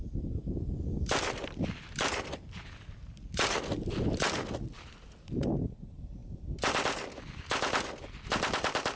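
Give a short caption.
Sten 9mm submachine gun firing on full auto: several short bursts.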